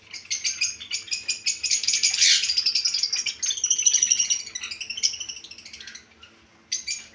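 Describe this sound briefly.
Many caged Java sparrows chirping together: stretches of dense, overlapping chatter alternate with runs of separate sharp chirps. A faint steady hum sits underneath.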